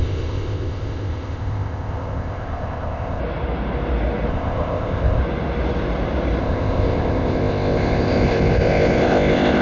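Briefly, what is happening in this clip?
A Munich S-Bahn electric multiple unit passes close by.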